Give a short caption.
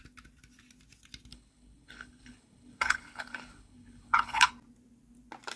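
Small hard plastic toy pieces clicking, tapping and scraping as they are handled and set down.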